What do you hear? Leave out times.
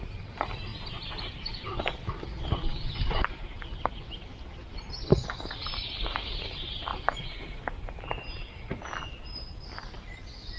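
Songbirds singing and chattering in a forest, over scattered crackles and clicks of footsteps on the forest floor.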